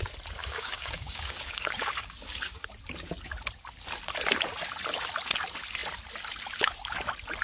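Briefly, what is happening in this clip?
Water pouring from a pipe into a plastic basin, splashing as hands rub and turn star fruit in the water.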